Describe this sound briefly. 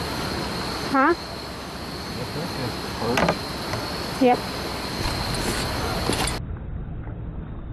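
Steady, high, trilling chorus of insects (crickets or katydids) along the riverbank, over an even hiss of outdoor background.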